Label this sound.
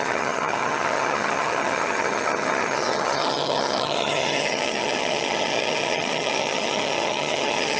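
propane torch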